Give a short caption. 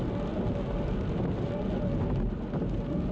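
Steady, loud rumbling noise with a faint steady hum above it.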